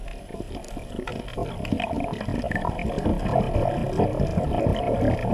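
Muffled underwater bubbling and crackling, a dense low gurgle that grows steadily louder.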